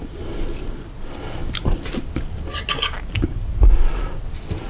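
Metal serving utensils clinking and scraping against a ceramic dinner plate as food is served onto it: a run of separate clicks, with a heavier thump about four seconds in.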